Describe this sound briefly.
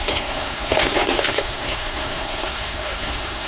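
Okra masala sizzling gently in a frying pan: a soft, steady, high hiss.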